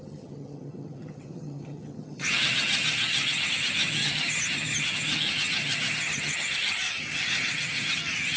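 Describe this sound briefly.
Power sander grinding a tire's rubber sidewall smooth to prepare it for glued-on letters, with a high wavering squeal.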